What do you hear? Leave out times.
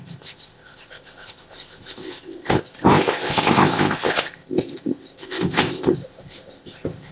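Fingertips rubbing crayon colour on a sheet of drawing paper in short repeated strokes, blending the shades together.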